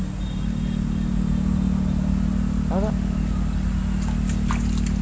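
Steady low drone of an engine running somewhere off, with a thin high whine held above it.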